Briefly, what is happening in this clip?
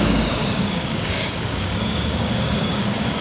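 McNeilus front-loader garbage truck working a dumpster: the diesel engine runs and revs as the hydraulic arms lift, with scattered air-brake hisses and clanks.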